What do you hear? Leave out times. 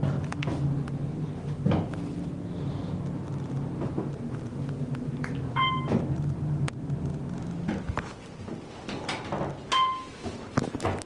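Otis Series 1 hydraulic elevator heard from inside the cab.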